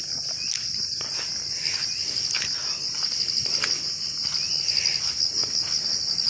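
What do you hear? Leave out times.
Steady high-pitched chorus of insects.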